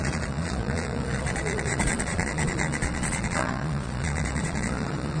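Pencil shading on paper: quick back-and-forth scratching strokes, coming in spurts with short pauses between.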